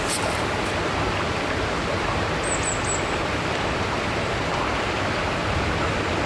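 Steady rush of river water, with three quick high bird chirps a little past two and a half seconds in and a single light tick about half a second in.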